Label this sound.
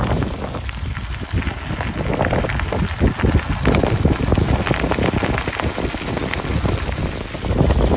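bicycle tyres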